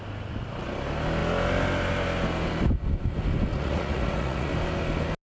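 Car engine and road noise heard from inside the cabin, the engine note rising as the car accelerates about a second in. A single thump a little past the middle, then the sound cuts off abruptly near the end.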